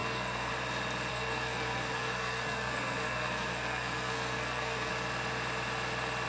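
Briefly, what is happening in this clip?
Engine of the yellow rail-mounted ELANC catenary work gantry running steadily at idle: a constant drone with a few held tones that never changes.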